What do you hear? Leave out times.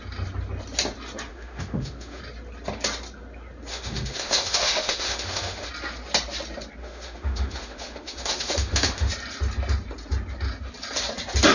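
A boxer dog, a small dog and a hairless cat scrambling across a wooden floor after a laser dot: scattered claw clicks and paw thumps.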